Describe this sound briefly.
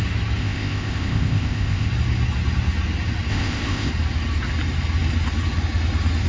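Approaching diesel freight locomotives.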